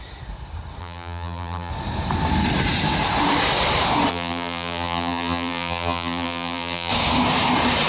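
NSB express train hauled by an El 18 electric locomotive approaching and passing close by at speed. It grows louder over about three seconds, then holds a steady rush of wheels on rail and air as the coaches go past.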